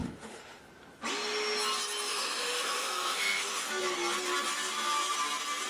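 Circular saw starting about half a second in and cutting through a sheet of plywood, running steadily with a constant motor whine.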